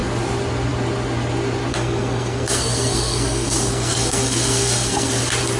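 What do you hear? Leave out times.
Light metal clinks as the TIG torch and filler rod are set against the steel bracket.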